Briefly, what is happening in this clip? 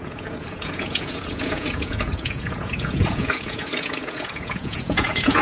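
A screwdriver clicking and scraping against a car radiator's drain plug as it is worked loose.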